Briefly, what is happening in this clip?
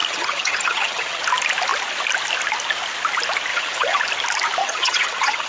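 A shallow stream of running water babbling steadily, with many small splashes and trickles.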